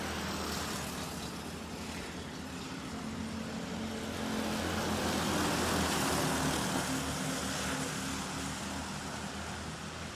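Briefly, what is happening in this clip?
A pack of racing go-kart engines running together on a lap of the track. The sound swells loudly several times as karts come by close and fades in between.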